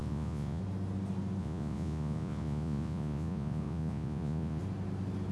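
Tour boat's engine running steadily at low speed, a constant low hum with a deep pitched tone that does not change.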